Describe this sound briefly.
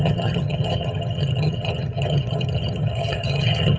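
Steady wind rush and road rumble from a fixed-gear bicycle riding along a street, heard through a handlebar-mounted camera, with scattered short knocks from bumps in the road.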